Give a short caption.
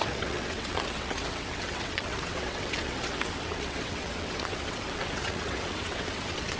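Light rain falling: a faint, steady hiss with scattered drops ticking irregularly.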